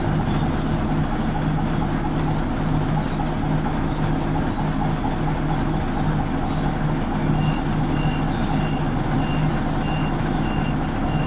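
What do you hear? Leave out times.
Scania OmniLink city bus with its engine running steadily.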